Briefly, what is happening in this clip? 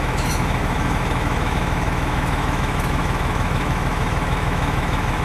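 Peterbilt 389's Cat 6NZ diesel engine idling steadily while the truck's air system builds pressure.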